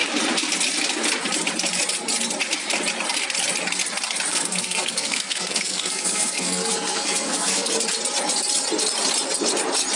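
Industrial twin-shaft shredder's rotating cutter discs tearing through thin scrap metal: a dense, continuous crackling clatter of metal over a steady machine hum.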